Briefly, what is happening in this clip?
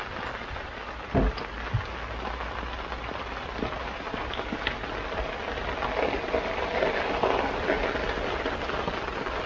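Rain falling on a sailboat, a dense steady patter that swells and eases, with a few sharp knocks standing out.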